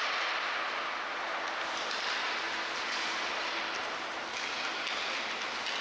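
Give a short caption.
Ice hockey play on the rink: a steady scraping hiss of skate blades on the ice, with occasional sharper clacks of sticks and puck.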